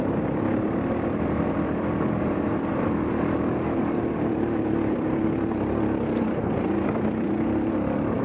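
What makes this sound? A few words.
engine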